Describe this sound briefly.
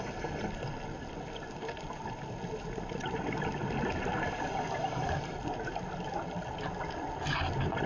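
Underwater sound through a camera's waterproof housing: a scuba diver's regulator breathing.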